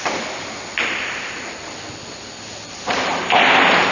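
Carom billiard balls knocking against each other and the cushions during a shot on a five-pin billiards table. Several sharp clicks and knocks sound, the loudest about three and a half seconds in, each ringing on briefly.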